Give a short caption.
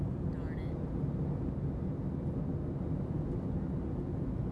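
Steady cabin noise of an airliner in flight on its descent: a loud, even low drone of engines and rushing air, with faint brief voices now and then.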